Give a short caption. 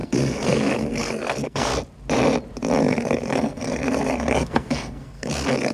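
A man hawking up phlegm from deep in his throat and nose.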